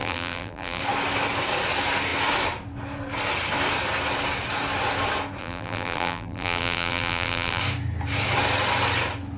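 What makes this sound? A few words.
RC truck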